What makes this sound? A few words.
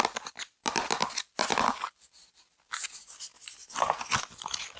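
box and wrapper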